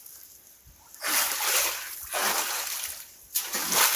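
Water splashing and sloshing in three bursts, each about a second long, starting about a second in.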